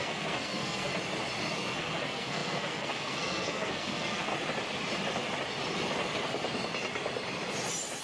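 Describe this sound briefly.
JR Freight container train hauled by an EF210 electric locomotive approaching and running past at speed.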